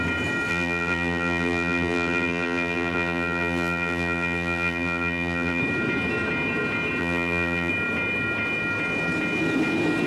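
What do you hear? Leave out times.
Double-stack container freight train rolling past close by, the cars clattering over the rail joints, with a steady high-pitched squeal held throughout.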